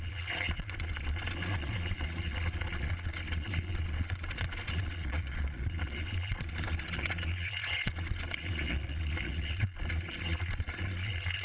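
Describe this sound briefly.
Wind buffeting the microphone of an old GoPro HD Hero action camera on a mountain bike descending a dirt trail at speed: a loud, steady rumble and hiss with knocks and rattles from the rough trail.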